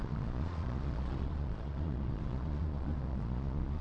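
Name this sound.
outdoor ambience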